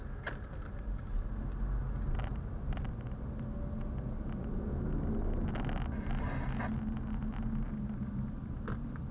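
Car's engine and road noise heard from inside the cabin, a steady low rumble as the car slows in city traffic, with a few short sharp clicks or rattles from the interior.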